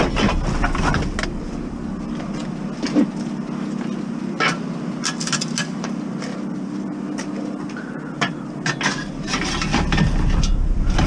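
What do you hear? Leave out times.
Scrap metal being loaded into a packed car: scattered clanks and knocks of metal against the car and its load, with rustling of plastic bags, over a steady low hum.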